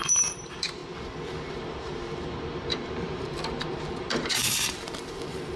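Metallic clinks as the welding rod and locking pliers touch the steel lawn mower handle. A little past four seconds in, a short crackling hiss as the stick-welding arc strikes on the thin handle tube. A faint steady hum runs underneath.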